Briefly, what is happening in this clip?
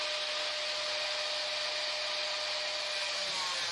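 Handheld electric power tool running hard against a bus panel.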